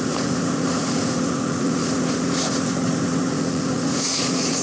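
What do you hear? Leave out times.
Steady low electrical hum with several pitched lines, under quiet room tone, broken by a few faint short noises.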